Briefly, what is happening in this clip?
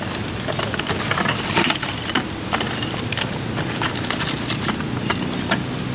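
Tent poles being handled and fitted together, giving scattered sharp clicks and knocks.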